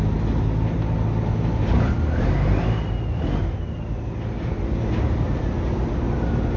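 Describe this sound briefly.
Motor boat engine running steadily, with a high whine that rises and falls several times.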